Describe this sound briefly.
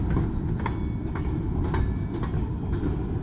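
Freight train of covered hopper cars rolling past at steady speed: a continuous low rumble of steel wheels on rail, with frequent sharp clacks and faint brief metallic squeaks.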